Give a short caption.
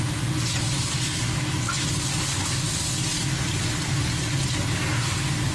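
Water running steadily from a kitchen tap into a sink, with a few faint clicks.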